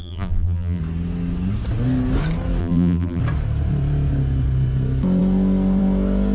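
Maruti Gypsy's four-cylinder petrol engine revving hard as the 4x4 ploughs through deep muddy water, heard from inside the cab. The revs climb and drop several times, then hold high and steady from about five seconds in.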